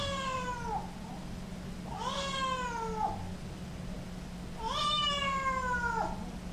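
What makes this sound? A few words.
kitten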